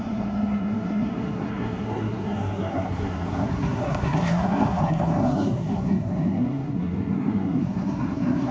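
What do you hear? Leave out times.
Standard saloon race cars lapping a dirt speedway, several engines rising and falling in pitch as they accelerate and back off through the corners.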